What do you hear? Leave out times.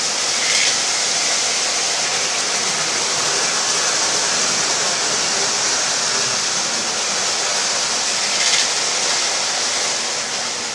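Lionel toy steam freight train running on three-rail track: the locomotive's electric motor whirs and the wheels rumble, growing louder as the train swings close.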